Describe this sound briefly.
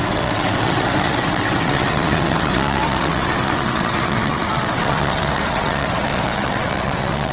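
McCormick Farmall Cub tractor's four-cylinder flathead engine running steadily at low speed as the tractor drives slowly past.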